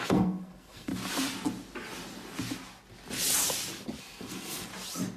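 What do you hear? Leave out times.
A rigid cardboard gift box being handled and moved on a wooden table.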